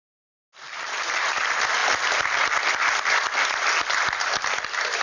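Audience applauding, many hands clapping, starting abruptly under a second in.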